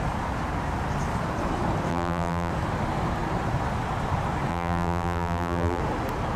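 Steady outdoor background noise: a low rumble with a broad hiss over it and faint voices, no single event standing out.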